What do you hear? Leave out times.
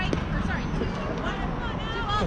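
Distant voices of softball players and spectators chattering and calling across the field, high-pitched and indistinct.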